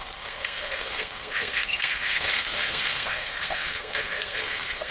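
White domestic ducks giving soft, short calls, over a steady hiss that swells in the middle.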